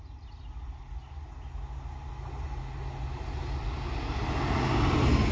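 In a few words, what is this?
freight train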